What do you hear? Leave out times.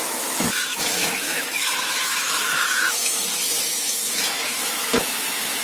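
Dishes being scrubbed and knocked together in a stainless-steel sink, with scattered clinks.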